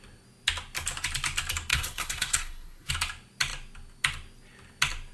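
Typing on a computer keyboard: a quick run of keystrokes about half a second in, then a few separate key presses.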